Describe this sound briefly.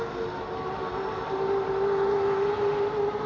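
Two F-15 Eagles' small turbine starters (jet fuel starters) running before main engine start. They make a steady whine in two slightly different pitches that wander a little against each other.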